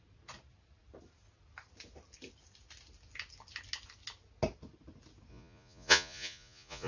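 Scattered clicks and knocks of small paint jars and craft tools being picked up and set down on a tabletop, the sharpest about four and about five and a half seconds in.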